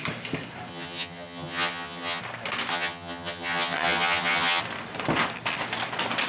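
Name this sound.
paper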